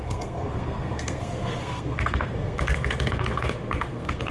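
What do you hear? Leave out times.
Fingers typing quickly on a mechanical computer keyboard, a rapid run of key clicks and clacks.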